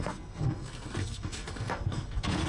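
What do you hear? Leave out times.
Ratchet and socket working the drive shaft center support bearing bolts on a 2009 Subaru Outback.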